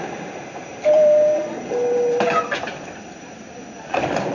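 An R68 subway car's door-closing chime: two steady tones, the second lower, starting about a second in, the signal that the doors are about to close. About four seconds in comes a burst of rumbling noise as the doors slide shut.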